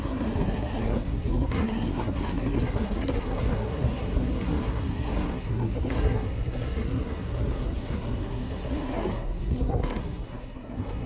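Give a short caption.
Full-suspension enduro mountain bike descending a rough dirt trail: a steady noisy rush of tyres on dirt and rattling chain and frame, with several sharper knocks from bumps.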